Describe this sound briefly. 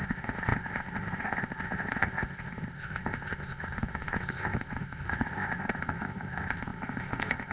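DN iceboat sailing at speed: its runners rumble and scrape steadily over the ice, with a constant low hum through the wooden hull and many small ticks from the ice surface.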